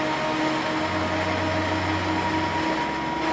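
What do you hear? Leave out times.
Woodshop power tools running.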